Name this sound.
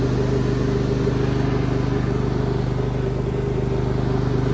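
lawn mower engine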